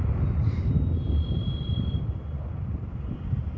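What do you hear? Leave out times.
Wind buffeting a phone microphone outdoors: a steady, uneven low rumble.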